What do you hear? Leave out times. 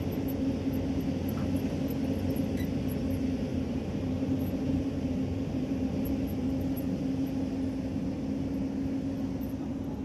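Hyundai hydraulic excavator's diesel engine running steadily at a constant pitch as the bucket digs into the hillside, with scattered small clicks and knocks of stones and bucket.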